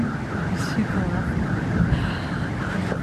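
A car alarm warbling, its pitch rising and falling about three times a second, over the steady hiss of heavy rain.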